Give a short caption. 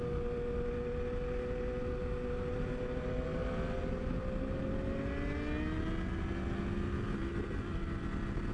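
Sport bike engine heard from the rider's seat at highway speed, over heavy wind rush on the microphone.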